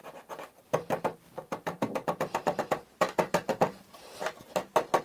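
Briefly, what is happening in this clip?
Hands pressing and tapping a walnut-veneered plywood shelf into a tight fit in a wooden cabinet carcass.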